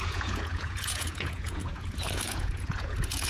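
Sea water lapping and trickling against jetty rocks under a steady low wind rumble on the microphone, with a few light clicks about half a second in, near the middle and near the end.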